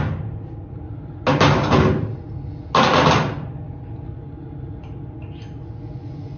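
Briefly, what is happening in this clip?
Hammer striking a dull chisel set against the tabs of a 1975 Briggs & Stratton 5 HP engine's starter clutch, knocking the clutch loose so it can be unscrewed. The blows are sharp metal-on-metal impacts.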